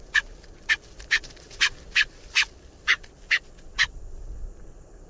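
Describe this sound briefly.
Brown booby calling.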